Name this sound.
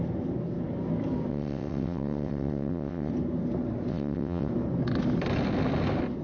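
car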